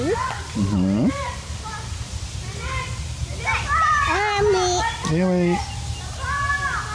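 A young child's high-pitched voice in short vocal bursts and exclamations without clear words: one at the start, one about half a second in, a longer run from about three and a half to five and a half seconds in, and a brief one near the end.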